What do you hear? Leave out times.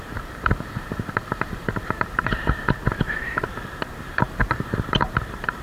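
Riding noise picked up by a bicycle-mounted camera: rapid, irregular rattling and knocking as the bike rolls over the paved road, over a steady rumble.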